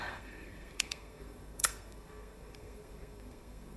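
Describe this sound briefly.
A few faint, sharp clicks spaced irregularly.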